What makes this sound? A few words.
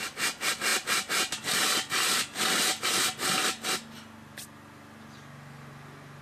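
tin drum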